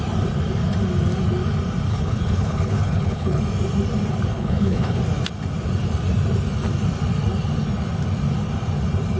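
A steady low rumble, with one sharp click about five and a half seconds in.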